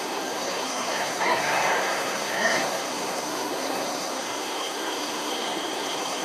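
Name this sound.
rooster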